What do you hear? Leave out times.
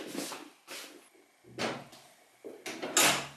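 Clicks and thumps of an apartment entry door's lock and handle as the door is unlocked and opened.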